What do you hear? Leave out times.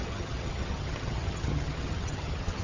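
A few faint, widely spaced computer keyboard clicks as a short word is typed, over near-silent room tone.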